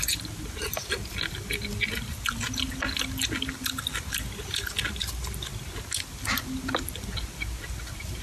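A man chewing raw calamansi: quiet, wet clicking mouth sounds, with the sharpest click about two and a half seconds in.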